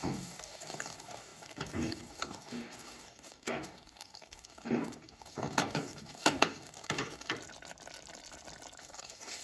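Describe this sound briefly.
Glass-jar countertop blender puréeing hydrated dried chiles with meat broth.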